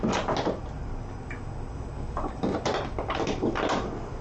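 Light clicks and knocks in two short clusters, one right at the start and another about two and a half seconds in, like small objects being handled on a desk.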